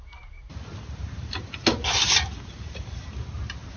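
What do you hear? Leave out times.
Manual wheelchair tipping and rolling on concrete, giving a few short scraping rubs of the tyres and frame over a low outdoor rumble.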